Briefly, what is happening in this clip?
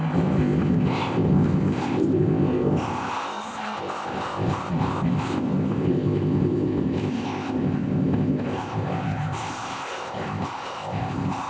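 Several small four-cylinder demolition derby cars' engines revving up and falling back over one another, in repeated rising and falling swells as the cars drive and ram in the arena.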